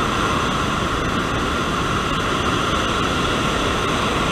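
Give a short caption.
Ocean surf breaking and washing up a sandy beach: a steady rushing noise with no distinct breaks.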